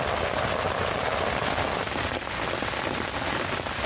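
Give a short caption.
Heavy rain falling steadily, a dense hiss of many drops striking close by.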